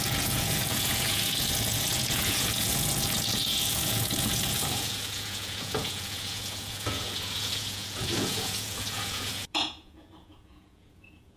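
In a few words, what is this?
frying pan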